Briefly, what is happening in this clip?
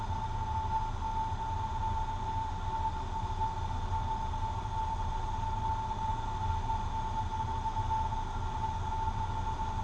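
Steady drone of a Cessna 150J's four-cylinder Continental O-200 engine and propeller heard from inside the cabin in flight, with a constant low rumble and a steady high tone over it.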